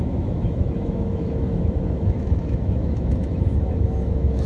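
Airliner cabin noise in flight: a steady low rumble of the jet engines and airflow, with a constant hum tone over it. A brief hiss comes in near the end.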